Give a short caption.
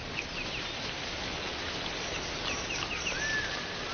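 Mountain forest ambience: a steady hiss like light rain or wind in the trees.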